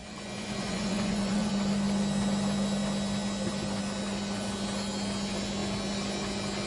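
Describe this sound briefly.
Atlant 45Y82 front-loading washing machine going into a spin.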